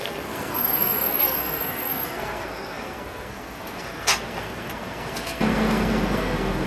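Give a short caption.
Street traffic passing by. Vehicles go past over a steady background hum.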